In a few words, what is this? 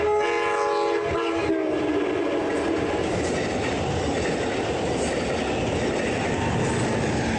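train horn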